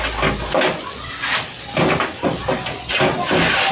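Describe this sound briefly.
Irregular knocks and clicks of hands working inside an open sheet-metal computer case, handling cables and parts against the chassis.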